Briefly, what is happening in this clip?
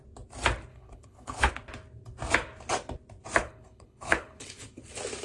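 Kitchen knife chopping vegetables, among them an onion, on a plastic cutting board.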